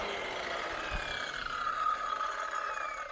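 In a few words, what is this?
angle grinder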